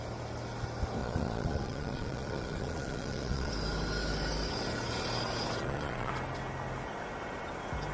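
TGB Blade 1000 ATV's V-twin engine running steadily.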